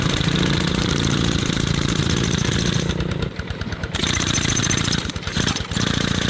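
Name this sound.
jackhammer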